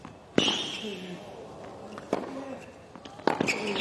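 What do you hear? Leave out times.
Tennis rally.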